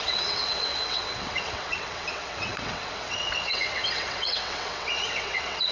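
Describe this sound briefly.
Bald eagle calling.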